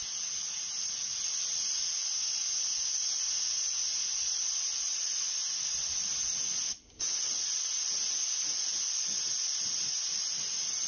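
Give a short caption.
Aerosol spray-paint can spraying in long steady hisses.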